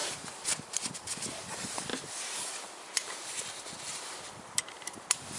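Scattered light metallic clicks and taps, irregularly spaced, from a socket wrench being handled and brought to a bolt on the oil pump intake pipe in an engine's open crankcase.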